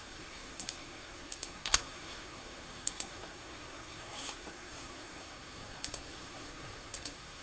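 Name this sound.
computer mouse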